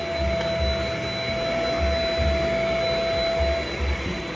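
Shark Rocket DuoClean stick vacuum running, its motor giving a steady whir. A steady whine in it drops out for about a second near the end.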